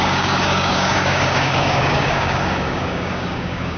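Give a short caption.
Mi-24 attack helicopter flying overhead.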